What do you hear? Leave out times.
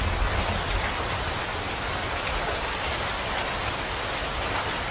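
Heavy rain pouring down in a steady hiss.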